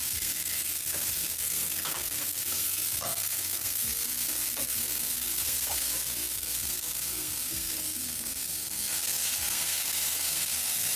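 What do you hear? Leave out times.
Broccoli sizzling in a hot stainless steel pan of oil, stirred with a metal spoon that clicks and scrapes against the pan now and then.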